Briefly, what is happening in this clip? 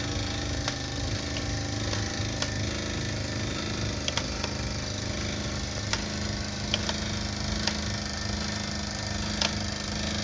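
Mamod toy steam roller's small steam engine running steadily, driving line shafts of Mamod workshop models through spring belts and a Meccano sprocket and chain. A steady whirr of the turning shafts and pulleys.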